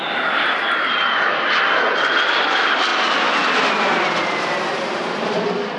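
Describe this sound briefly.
Lockheed Martin F-22 Raptor's twin Pratt & Whitney F119 turbofan engines flying past overhead: loud jet noise that swells and fades.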